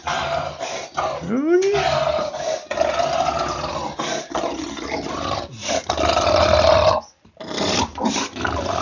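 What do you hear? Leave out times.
English bulldog growling and grunting in repeated bouts with short breaks as it tugs and mouths a plush toy duck in play.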